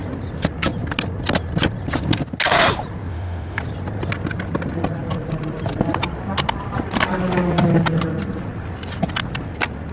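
Scattered clicks, knocks and light rattles of hands working on a Makita 36V miter saw and its wiring, with a short scraping noise about three seconds in.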